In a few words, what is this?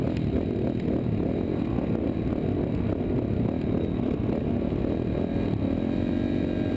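dirt bike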